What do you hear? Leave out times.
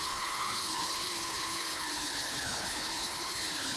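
GEPRC FPV quadcopter's brushless motors and propellers whining steadily, recorded by the onboard camera, the pitch dipping slightly as the throttle changes.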